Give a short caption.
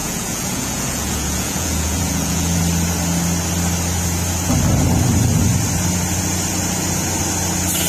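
Diesel engine of a heavy Chinese tractor truck running at low, steady revs as it crawls forward hauling a long low-bed trailer, growing louder as it comes closer.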